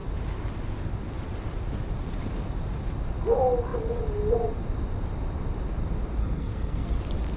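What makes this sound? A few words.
cricket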